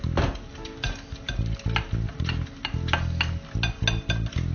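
A plastic rice paddle scooping cooked rice and scraping and tapping it onto a ceramic plate, in a run of short clicks and scrapes. Low steady tones start and stop underneath.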